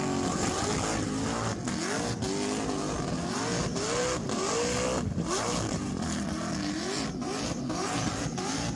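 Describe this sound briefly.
Supercharged Holden Torana's engine revving hard during a burnout.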